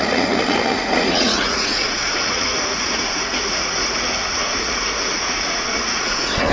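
FM radio tuned to 99.9 MHz receiving a weak, distant station by tropospheric scatter: steady static hiss, with faint traces of the programme in the first second or so, then only noise as the signal fades out.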